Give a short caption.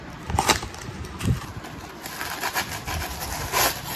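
A cardboard shipping box being opened by hand: scattered scrapes, taps and tearing of the taped flaps.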